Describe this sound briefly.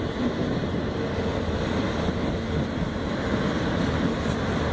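Freight train of empty auto rack cars rolling past, steel wheels on the rails making a steady rumble with a faint constant hum.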